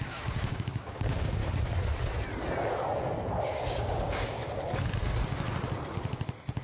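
Rapid machine-gun fire, shots rattling in quick succession, with a brief break about a second in.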